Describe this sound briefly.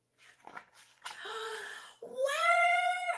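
A woman's voice making an exaggerated, playful angry roar.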